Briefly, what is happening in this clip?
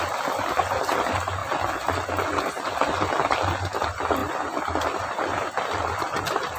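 Hand squishing and mixing raw fish roe with turmeric and salt in a steel bowl: a steady, wet, crackling squelch.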